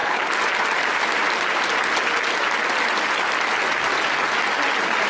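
Audience and choir applauding: a large crowd clapping steadily.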